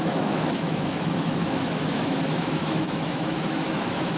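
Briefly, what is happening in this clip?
Printing-works machinery running.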